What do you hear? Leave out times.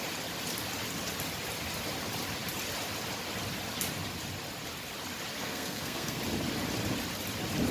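Thunderstorm: steady rain with rolling thunder.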